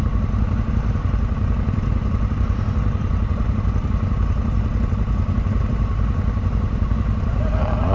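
Off-road vehicle engine running steadily at low revs, a dense low rumble with a steady whine over it. A brief voice-like call sounds near the end.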